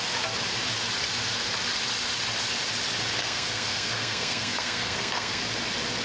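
Chicken stock and broccoli rabe sizzling in a hot sauté pan over a gas flame, with a metal spoon stirring through it. A steady, even hiss.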